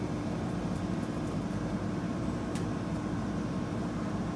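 Steady low mechanical hum with a constant pitched tone, joined by a few faint light ticks.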